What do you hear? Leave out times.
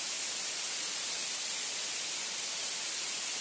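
Steady rushing of a tall waterfall, about a 50 m drop, heard close to its foot.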